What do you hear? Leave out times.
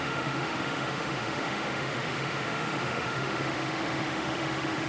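2015 Chevy Cruze engine idling steadily, just restarted after a water pump and belt tensioner replacement, with a few steady held tones over the running noise.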